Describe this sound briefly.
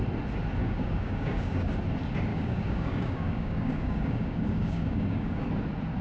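Tram running along its track, heard from inside the passenger saloon: a steady low rumble of wheels and running gear, with a few faint clicks.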